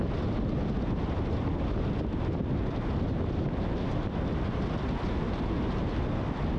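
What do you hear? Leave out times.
Steady rush of tyre and wind noise from a car cruising at freeway speed, with no distinct events.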